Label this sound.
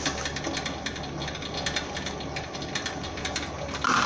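lathe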